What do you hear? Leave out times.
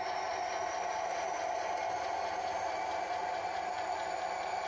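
Model train rolling along a layout: a steady engine-like drone with a rattle.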